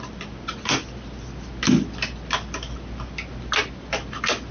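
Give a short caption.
Stiff baseball trading cards being flipped through one by one in a stack.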